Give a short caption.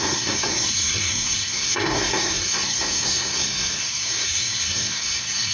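Pita bread warming on a hot flat iron tawa over a gas stove: a steady faint hiss, broken by a few sharp taps and clatters as the bread is laid on and handled on the griddle.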